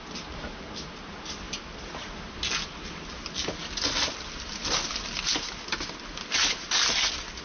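Footsteps crunching on dry leaf litter and loose stones, irregular and getting louder as the walker comes close, with the loudest steps near the end.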